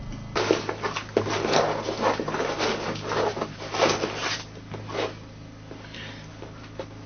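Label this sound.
plastic sheet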